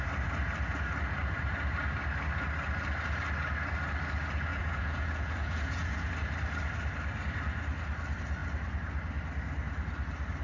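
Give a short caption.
Diesel freight locomotive shoving a rail train, its engine working with a steady low rumble that slowly fades as it moves away.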